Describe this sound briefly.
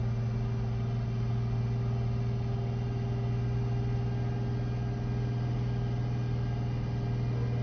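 Diesel engine of a Jayco Seneca Super C motorhome (Freightliner chassis) heard from inside the cab.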